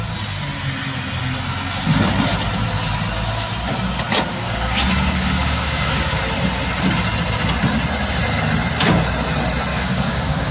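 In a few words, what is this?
excavator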